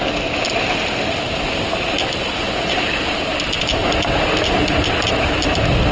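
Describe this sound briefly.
Santa Cruz Tallboy LT mountain bike rolling along a packed-dirt trail.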